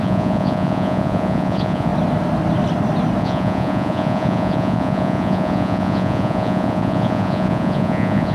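Steady low drone of a large container ship's engines as it passes close by, with a few held tones in the hum. Faint, short, high bird chirps come and go over it.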